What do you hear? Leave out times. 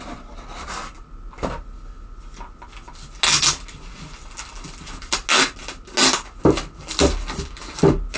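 Plastic wrapping being torn and peeled off a small boxed device by hand.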